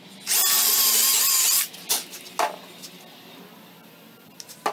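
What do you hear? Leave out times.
Cordless drill whirring in three short bursts while driving screws into a wooden birdhouse base, with two runs of rapid clicking between the bursts.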